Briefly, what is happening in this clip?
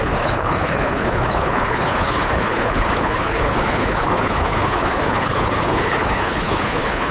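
Steady rush of river water flowing over shallow stones, with small birds chirping faintly now and then above it.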